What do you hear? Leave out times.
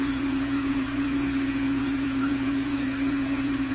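Box fan running: a steady low hum holding one constant tone, with a fainter deeper hum and a soft whir over it, unchanging throughout.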